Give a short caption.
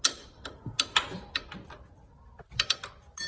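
Hand ratchet clicking in short, uneven strokes with light metallic knocks as an upper control arm bolt is loosened.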